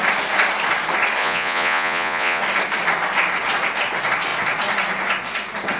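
Audience applauding, a dense sustained clapping that thins out and stops near the end.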